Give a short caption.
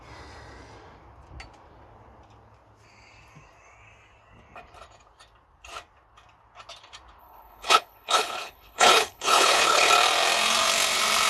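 Impact gun tightening a 10 mm bolt on the adapter plate that joins an electric motor to a gearbox.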